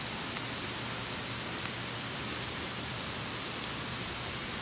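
Insects calling: a steady high trill that stops about three seconds in, over a short chirp repeating a couple of times a second.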